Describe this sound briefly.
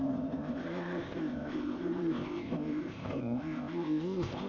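Dirt bike engine revving up and down without pause.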